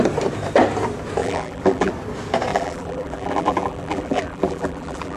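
Irregular light clicks and knocks, handling noise from the camera being moved about.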